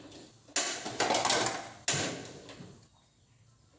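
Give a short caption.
Cooking sounds at a kitchen stove.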